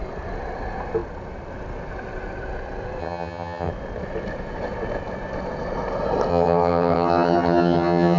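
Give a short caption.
Losi Promoto RC dirt bike's electric motor whining as it rides, with its pitch sliding up and down.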